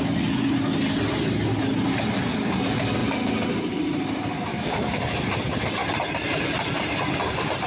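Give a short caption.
A Pakistan Railways ZCU-20 diesel-electric locomotive passes close by with its engine running.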